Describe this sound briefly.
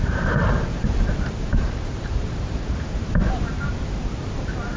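Sounds of an amateur football match: faint shouts from players and a few sharp thuds of the ball being kicked.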